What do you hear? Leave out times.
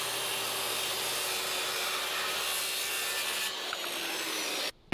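Claw hammer driving nails into pine 2x4 framing.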